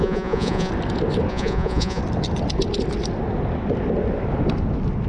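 Wind buffeting the microphone as a continuous low rumble, with a run of rapid light clicks from about a half to three seconds in.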